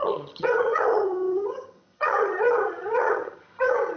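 Dog howling along to a television commercial: a run of long howls, each sliding down in pitch, one after another with short breaks between.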